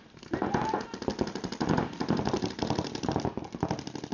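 Paintball markers firing in rapid volleys, a fast stream of sharp pops, after a brief lull just after the start.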